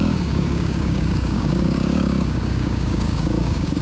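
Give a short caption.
Yamaha YZ250F four-stroke single-cylinder dirt-bike engine running at low speed.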